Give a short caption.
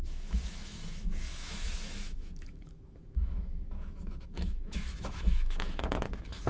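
Hands rubbing and smoothing the glossy pages of a magazine, with a run of small taps and crinkles.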